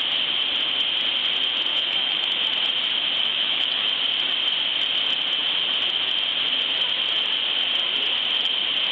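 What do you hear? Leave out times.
Waterfall pouring into a pool: a loud, steady rushing that does not change.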